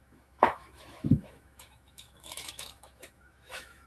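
Toy monster trucks being picked up and handled: a sharp knock about half a second in, a low thump just after, then scattered light clicks and rustles.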